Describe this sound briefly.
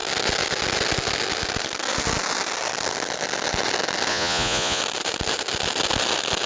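Handheld firework tube spraying a jet of sparks.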